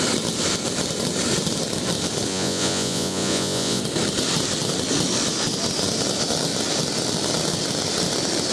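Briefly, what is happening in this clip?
Dense fireworks barrage: aerial shells and ground fountains bursting and crackling so close together that they merge into one continuous din, steady in level and without a break.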